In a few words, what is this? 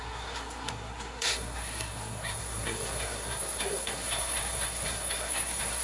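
lathe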